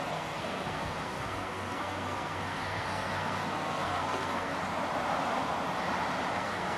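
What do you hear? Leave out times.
Steady low road-traffic noise.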